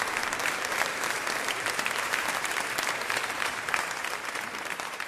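Audience applauding, a dense crowd of hand claps that begins to thin and fade near the end.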